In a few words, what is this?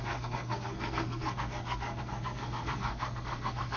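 glue stick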